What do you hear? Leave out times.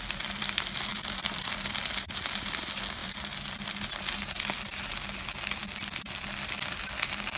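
Takoyaki batter balls sizzling in oil in a takoyaki plate: a steady crackling hiss.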